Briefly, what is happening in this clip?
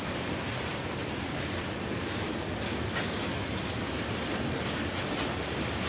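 Freight train's tank cars and covered hoppers rolling past, steel wheels clicking and clattering on the rails.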